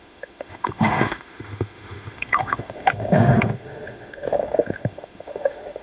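Muffled underwater gurgling and knocking, heard through a submerged camera: a few short rumbling bursts with sharp clicks, the loudest click about two and a half seconds in.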